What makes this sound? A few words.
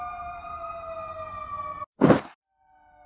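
siren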